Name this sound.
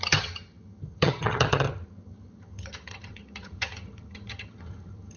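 mallet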